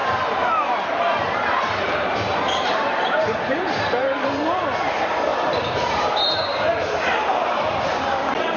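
A basketball bouncing on the court during live play in a large gym, amid the steady noise of crowd and player voices.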